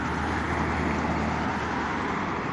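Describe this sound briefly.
Road traffic going by: a steady rush of car noise.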